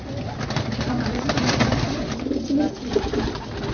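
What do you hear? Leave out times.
A loft full of domestic pigeons cooing, many soft coos overlapping continuously.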